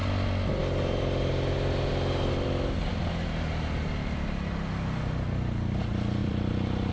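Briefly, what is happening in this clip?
BMW F800 GS's 798 cc parallel-twin engine, heard from on the bike while riding.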